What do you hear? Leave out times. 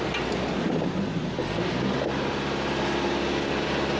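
Ford Bronco's engine running at low speed as it crawls over a rocky trail.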